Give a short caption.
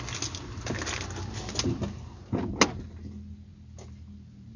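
Rustling and small clicks of handling inside a parked car over a low hum.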